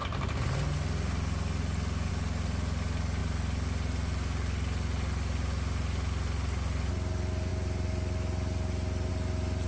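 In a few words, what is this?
diesel engine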